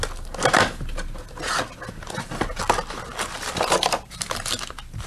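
A 2020 Panini Prizm Football blaster box being torn open by hand and its foil packs pulled out. Paper and cardboard tear and rustle quietly, with light crinkling of the foil wrappers and one sharp click a little under half a second in.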